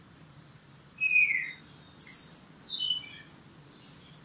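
Bird chirping: one short falling note a little over a second in, then a quick run of high falling chirps about two seconds in.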